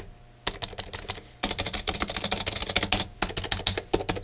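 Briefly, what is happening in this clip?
Keystrokes on a Sablute H1 wireless keyboard's non-mechanical, low-profile keys, which the reviewer takes for scissor switches. A few single key taps come first.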